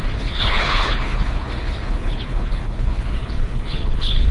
拉勞蘭部落 Lalaulan, Taimali Township - In aboriginal tribal streets
In aboriginal tribal streets, Traffic sound, Bird cry, Old man and footsteps